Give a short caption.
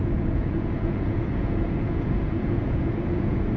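Cabin noise inside an Airbus A350-900 rolling on the ground after landing: a steady low rumble from its Rolls-Royce Trent XWB engines and the wheels on the runway.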